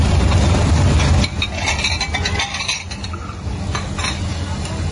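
A metal spatula scraping and clicking on a flat iron griddle as fried noodles are scooped onto a plate, over food sizzling on the hot iron. A steady low rumble cuts off suddenly about one and a half seconds in, and a run of quick scrapes and clinks follows.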